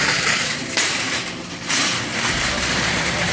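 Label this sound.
shopping cart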